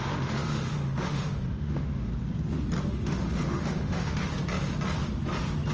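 ATV engines idling steadily, with heavy rain falling.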